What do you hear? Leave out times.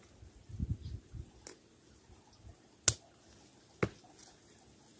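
Roasted cashew nut shells being cracked open by hand: scattered sharp clicks and cracks, about seven in all.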